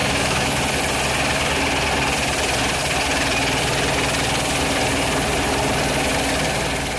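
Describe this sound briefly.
Helicopter running on the ground with its three-blade main rotor turning: a steady, fast low beat from the rotor under a thin, high, steady whine.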